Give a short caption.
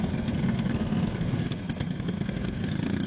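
Racing go-kart engine heard close up from on board, running at low revs.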